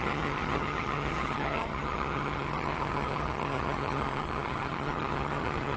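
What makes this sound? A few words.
truck engine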